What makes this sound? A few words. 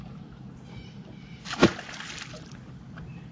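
splash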